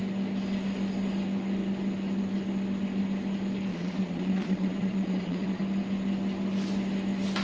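A steady hum with one strong low tone and an even hiss above it, holding level throughout, like a room appliance running.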